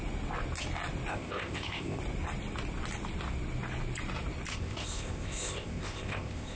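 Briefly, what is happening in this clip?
Close-miked eating: noodles slurped in by hand and chewed, a run of short wet mouth clicks and smacks over a steady low hum.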